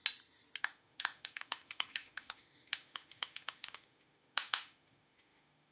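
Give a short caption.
Steel spoon clinking and scraping against a small white bowl while stirring flour into a little milk to a paste.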